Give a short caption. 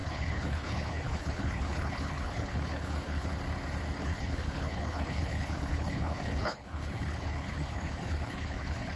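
Four-cylinder engine of a tracked telescopic access platform running steadily while its hydraulics work the outriggers and boom.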